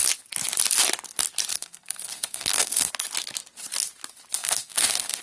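Trading cards handled in the hand: cards slid one at a time off the front of a stack, a run of short, irregular papery swishes and flicks.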